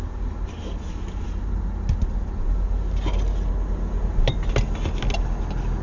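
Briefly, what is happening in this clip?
Small clicks, knocks and clatter of cookware and belongings being handled and set down, over a steady low rumble.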